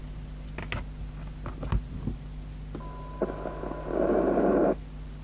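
A couple of sharp clicks, then a Maxcom 30E FM CB radio's speaker carries a weak steady test tone from a signal generator under hiss for about two seconds, cutting off abruptly. This is the receiver picking up a very weak signal of around 0.3 microvolts with its squelch set at threshold.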